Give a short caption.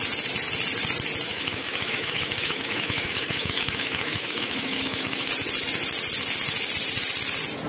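Robot-held MIG (gas-shielded wire-feed) welding arc.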